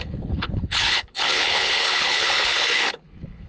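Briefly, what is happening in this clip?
Cordless electric ratchet running on a bolt.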